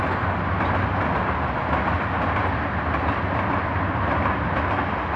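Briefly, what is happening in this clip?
Covered hopper wagons of a freight train rolling past, a steady, loud noise of steel wheels running on the rails.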